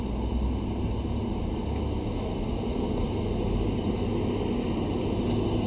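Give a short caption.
Caterpillar 160K motor grader's diesel engine running as the grader drives closer, growing steadily louder.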